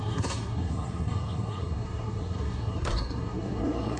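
Glass door of a refrigerated drink cooler being handled, with a small click about half a second in, then a sharp knock about three seconds in as it shuts. A steady low rumble runs underneath.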